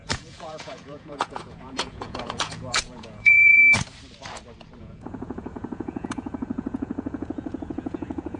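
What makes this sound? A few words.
helicopter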